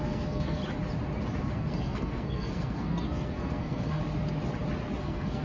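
Steady outdoor city ambience: a low rumble of distant traffic, with a few faint, short, high chirps in the middle.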